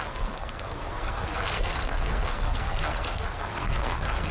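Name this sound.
waves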